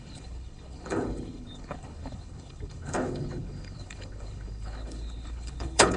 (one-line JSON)
{"title": "Woodbridge, UK - pigs chewing stones", "date": "2022-05-02 17:28:00", "description": "sows reared outdoors on an industrial scale in bare sandy soil continually, audibly chewing on stones which they drop and play with in their empty metal troughs; abnormal behaviour expressing frustration with nothing to forage, a way of managing stress and coping with a poor diet.\nMarantz PMD620", "latitude": "52.12", "longitude": "1.45", "altitude": "21", "timezone": "Europe/London"}